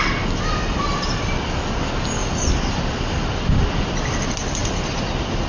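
Songbirds calling, with a quick run of rising chirps at the start, scattered short chirps and thin high tweets through the middle, and another rising call at the end, over steady background noise. A dull low thump comes a little before three and a half seconds in.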